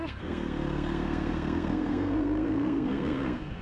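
KTM motocross bike engine pulling under smooth, gentle throttle, its pitch holding steady, then rising and wavering a little before easing off near the end.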